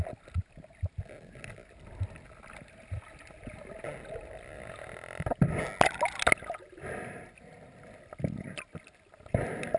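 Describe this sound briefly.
Muffled underwater sound heard through a waterproof camera housing: water moving against it, with scattered knocks and clicks.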